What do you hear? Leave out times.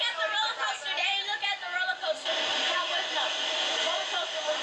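Indistinct voices from a home video playing through a television speaker, over a steady hiss.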